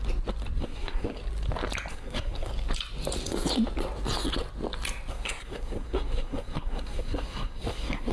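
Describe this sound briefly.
Close-miked eating sounds: a person sucking and chewing cooked shellfish, a dense run of wet smacks and clicks.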